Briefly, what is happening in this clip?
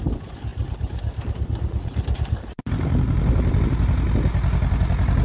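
Farm tractor diesel engines working in a field, heard in several cuts.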